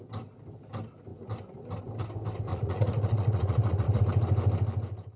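Embroidery machine stitching a design's outline: the needle strokes come sparse and slow at first, then settle into a fast, even rhythm over a low motor hum, and cut off suddenly near the end.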